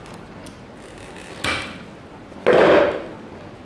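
Two sharp snaps of hand pliers cutting electrical wire at a wall socket box, about a second apart, the second louder with a short ring-out.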